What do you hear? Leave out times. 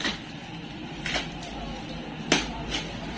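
Woven plastic sack wrapping of a parcel being picked at and torn open by hand: a handful of short, sharp crackles and rustles over a low steady background hum.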